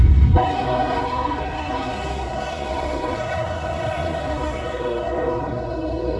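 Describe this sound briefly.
Union Pacific diesel freight locomotive's air horn sounding for a grade crossing, a chord of several tones.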